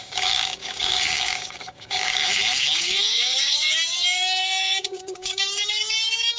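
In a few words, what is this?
pulse motor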